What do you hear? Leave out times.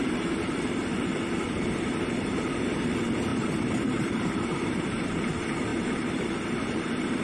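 Freight train of high-sided open wagons rolling past on the rails: a steady rumble and rattle of wheels and wagon bodies.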